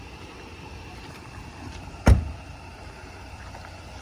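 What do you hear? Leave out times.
Car doors shutting.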